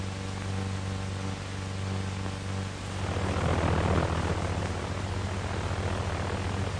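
Steady hum and hiss of an old film soundtrack, then about three seconds in the rapid pulsing buzz of a V-1 flying bomb's Argus pulsejet comes in and holds steady.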